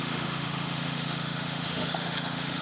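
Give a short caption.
Small gasoline engine of a walk-behind concrete power trowel running steadily as its blades float the fresh slab.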